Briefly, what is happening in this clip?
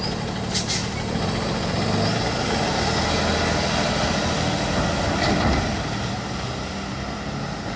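Freightliner M2 garbage truck's diesel engine idling steadily.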